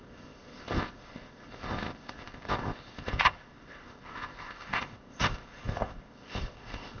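Footsteps crunching in snow, a stroke roughly every half second to second, with a sharp crack about three seconds in.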